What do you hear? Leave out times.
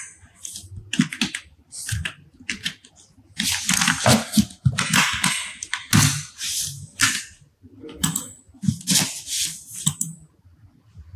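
Typing on a computer keyboard: irregular runs of short key strikes with brief pauses between them.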